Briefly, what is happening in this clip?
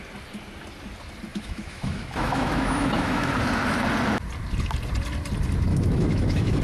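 Disinfectant liquid being poured from a plastic jerrycan into the plastic tank of a backpack sprayer, with small knocks of the plastic containers being handled.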